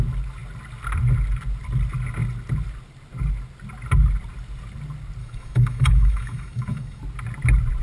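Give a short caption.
Wind buffeting the microphone aboard a J/24 keelboat under sail, an uneven gusty rumble, with water noise from the hull moving through the chop and scattered short knocks.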